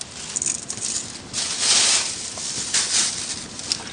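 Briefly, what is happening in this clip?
Dry rice grains pouring and rustling in a plastic bag around a metal drink can, in several bursts of hiss, with small clicks and ticks in between.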